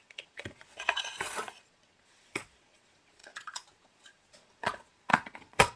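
Large plastic toy building bricks clicking and knocking against each other and the tabletop as they are handled: scattered light clicks, with a few sharper ones about four and a half to five and a half seconds in.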